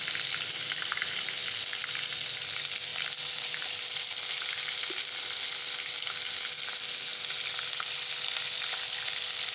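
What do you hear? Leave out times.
Ginger-garlic paste frying in hot oil with whole garam masala: a steady sizzling hiss with small crackles, stirred now and then with a metal slotted spoon.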